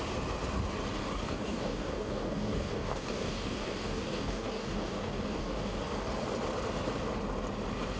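Steady road and wind noise of a vehicle driving at speed, heard from inside the cabin.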